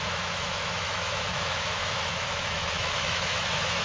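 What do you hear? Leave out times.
2011 Case IH 8120 combine harvesting corn and unloading into a tractor-pulled grain cart: engines and threshing machinery running steadily, growing gradually louder as the machines approach.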